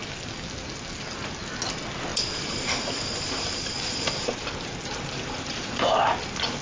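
Beef and vegetables sizzling faintly in a wok on low heat, with a light click about two seconds in and a short puff of breath near the end.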